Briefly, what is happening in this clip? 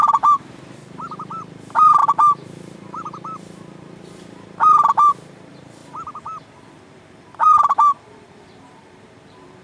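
Zebra dove (perkutut) cooing.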